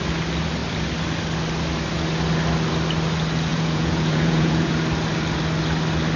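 A steady low motor hum that holds one pitch throughout, over light outdoor background noise.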